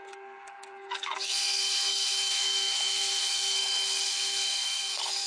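Small handheld hot-air heat gun switched on with a few clicks about one and a half seconds in, then blowing steadily: a rushing of air with a high, constant fan whine. It is heating shrink sleeving over the top of a ladder-line antenna.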